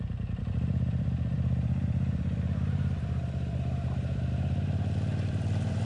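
Polaris RZR Turbo side-by-side's twin-cylinder engine running at low, steady revs as the machine creeps forward, picking up slightly about half a second in.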